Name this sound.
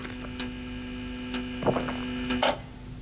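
clock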